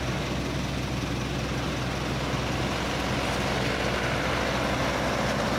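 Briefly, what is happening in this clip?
Steady background rumble of road traffic with a low hum.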